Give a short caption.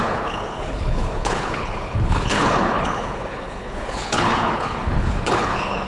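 Squash rally.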